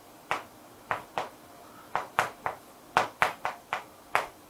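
Chalk tapping and clicking against a chalkboard while a word is written: about a dozen short, faint taps at an uneven pace.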